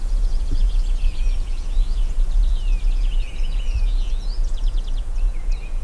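Several small songbirds chirping and twittering, with quick whistled notes and short rapid trills, over a steady low rumble.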